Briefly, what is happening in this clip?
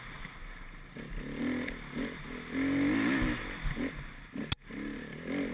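Enduro motorcycle engine recorded from the rider's helmet, revving up and dropping back again and again through gear changes.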